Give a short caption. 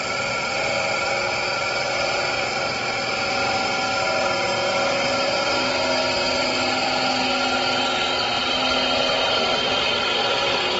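3/8" bowl gouge cutting into a spinning wooden bowl blank on a lathe, hollowing out the interior: a steady shearing hiss over the hum of the turning lathe.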